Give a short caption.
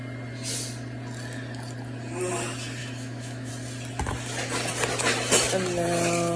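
Table knife scraping Nutella out of a glass jar.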